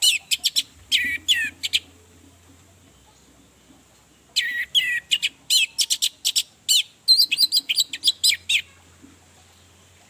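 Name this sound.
thrush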